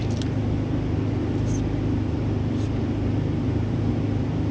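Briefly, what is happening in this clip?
A steady low mechanical hum, unchanging in pitch and level.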